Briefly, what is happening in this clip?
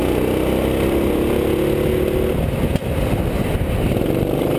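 Go-kart engine heard from on board while lapping.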